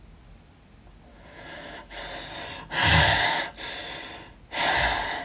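A person breathing hard through the mouth: after a couple of seconds of quiet, about six quick gasping breaths in and out, two of them loud enough to blow on the microphone.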